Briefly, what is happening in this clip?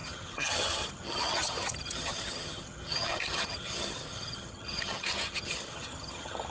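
Crickets or similar insects chirping faintly in a broken high-pitched trill.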